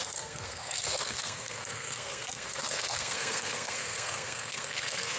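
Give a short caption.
Shallow seawater lapping and trickling over a rocky, weedy bottom right at the microphone, a steady wash broken by many small splashes.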